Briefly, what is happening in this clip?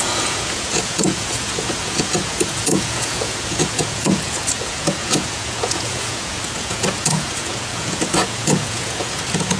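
Old Timer pocket knife blade shaving curls down a dry maple stick.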